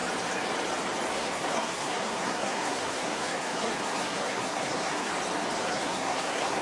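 Steady splashing and trickling of water in a turtle aquarium, the running sound of the tank's filter.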